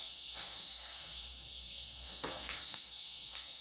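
A dense, steady, high-pitched twittering of many swiftlets at roost inside a swiftlet house, with a few faint clicks and knocks in the second half.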